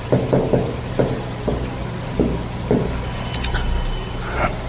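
Chalk on a blackboard while words are written: a string of short, faint taps over the first three seconds, then a brief vocal sound near the end.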